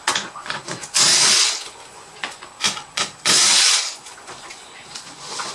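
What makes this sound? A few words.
electric screwdriver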